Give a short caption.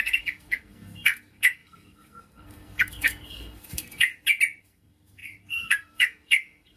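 Yellow-vented bulbul calling loudly in repeated short phrases of rapid, harsh chattering notes.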